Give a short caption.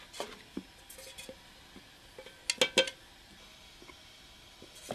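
Knife cutting raw pumpkin on a wooden cutting board.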